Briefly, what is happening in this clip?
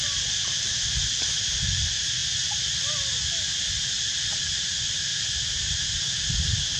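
Steady chorus of insects buzzing on several high, even pitches over a low rumble.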